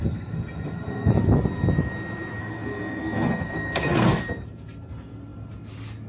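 Commuter train's sliding doors shutting with a loud sudden whoosh about three and a half seconds in, after uneven rumbling and knocks. After the doors close the carriage goes quieter, leaving a steady electrical hum and a thin high whine.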